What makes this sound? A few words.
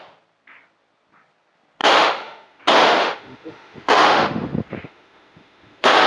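pistol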